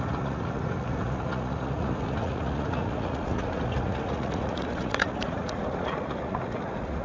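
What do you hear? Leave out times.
New Holland T7.190 tractor's six-cylinder diesel engine running steadily under load, pulling a Grimme CS 150 Combi Star clod and stone separator, and fading gradually as the rig moves away.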